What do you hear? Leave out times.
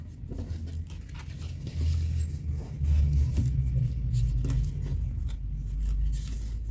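Sheet of origami paper rustling and crackling as hands fold and press creases into it.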